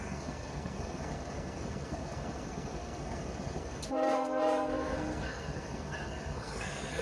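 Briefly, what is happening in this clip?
CSX GE ES44AC-H locomotive's GEVO-12 diesel engine running under power as it pulls past slowly, with a steady rumble.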